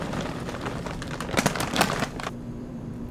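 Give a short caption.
Ingredients poured from a plastic bag onto ground meat in a metal tray: the bag crinkles and rustles, and metal clinks now and then.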